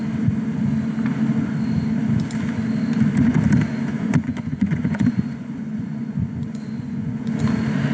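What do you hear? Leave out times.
Steady low hum of running equipment.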